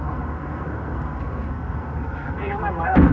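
A single loud thump about three seconds in, with a short burst of voice around it, over low steady background noise.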